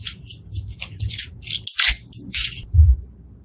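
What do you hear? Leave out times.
Hands squeezing and pressing slime, giving short scattered sticky crackles and squelches.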